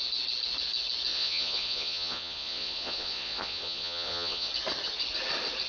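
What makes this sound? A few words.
insects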